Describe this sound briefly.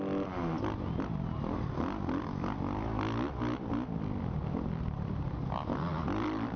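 Suzuki RM-Z450 four-stroke motocross engine heard up close from the bike at race pace, revving up hard and falling off again over and over through corners and jumps.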